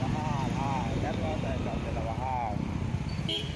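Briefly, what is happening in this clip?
Wind buffeting the microphone over a motorcycle engine running on a moving ride through traffic.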